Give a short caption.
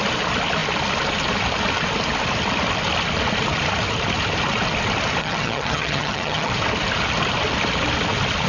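Small stream running steadily down a short rocky cascade, water trickling over stones.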